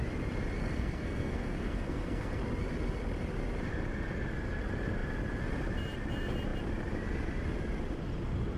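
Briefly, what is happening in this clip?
Wind rushing over the microphone of a camera on a moving motorcycle, with the bike's engine running underneath and a faint high whine that wavers in pitch.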